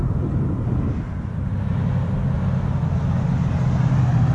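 Exhaust rumble of a Chevy Silverado's swapped 6.0 L V8, fitted with a Texas Speed 223/226 cam and a Borla XR-1 muffler, growing louder as the truck approaches.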